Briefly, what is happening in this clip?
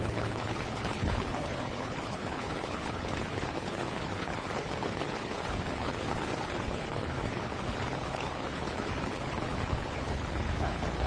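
Rain falling steadily on a wet paved street: a constant, even hiss of drops on the pavement and road.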